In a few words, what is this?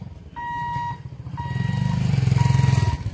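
crossing beeper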